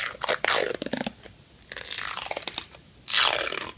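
Tegaderm transparent adhesive film dressing being peeled off skin, giving a crackly, sticky ripping. It comes in bursts over the first second or so, goes quieter, then gives a louder rip near the end.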